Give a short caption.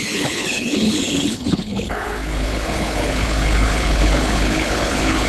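Electric power tool motor running loud and steady.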